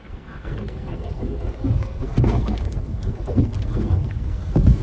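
Open-water noise aboard a small fishing boat: an irregular rumble of wind and water on the microphone, with crackling knocks, growing louder from about two seconds in.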